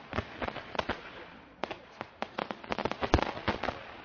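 Aerial fireworks going off in rapid, irregular sharp cracks and pops. There is a brief lull a little before the middle, then a denser run of cracks after about three seconds.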